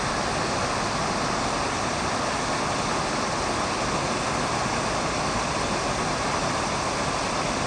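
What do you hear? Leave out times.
Steady rush of a wide, curtain-like waterfall about 10 m high pouring into a shallow plunge pool.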